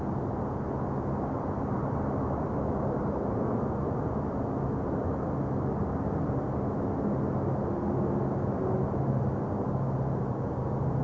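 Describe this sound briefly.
Distant freeway traffic: a steady low roar, with a faint steady hum under it.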